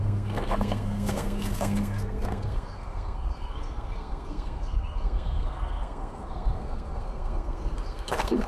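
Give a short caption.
Footsteps on rough ground and scattered knocks and rustles as belongings are handled and lifted out of a van.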